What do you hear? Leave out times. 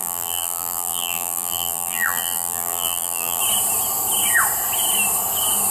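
Natural ambience of insects: a steady high-pitched buzz with a rapidly pulsing chirp.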